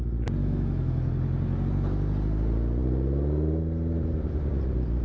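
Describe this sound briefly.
Suzuki Hayabusa's inline-four engine running at low riding speed.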